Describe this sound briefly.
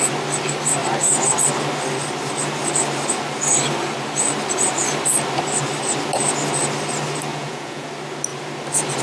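Stylus pen scratching across a drawing tablet in short, intermittent sketching strokes.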